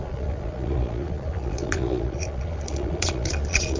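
Blue plastic protective film being peeled off a small stick-on metal hook: faint scattered crackles and ticks, more of them in the second half.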